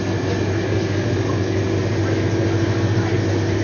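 Steady low mechanical hum over an even hiss, unchanging throughout: the background drone of the shop's machinery.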